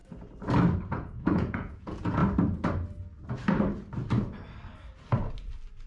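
Irregular wooden knocks and thuds as a homemade wooden trolley is set down and a heavy old generator is worked onto it, about half a dozen clunks with a short scrape shortly before five seconds in.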